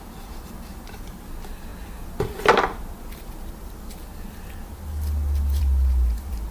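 Soft homemade butter slime being stretched and squeezed by hand, with faint scattered crackles and a louder short burst about two and a half seconds in. A low rumble comes in for about a second and a half around four and a half seconds in.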